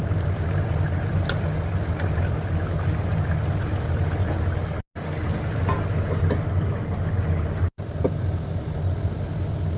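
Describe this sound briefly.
Steady low hum of an induction cooktop running, with the soft bubbling of a fish curry simmering in the wok.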